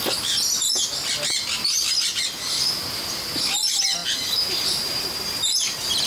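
Birds chirping and calling in many short, quick calls throughout, over a thin, steady high-pitched tone.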